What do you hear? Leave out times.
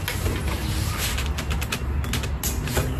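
Nylon rain cover rustling and scraping as hands tug and tuck it down around a portable electric cooler, with a few light clicks and taps.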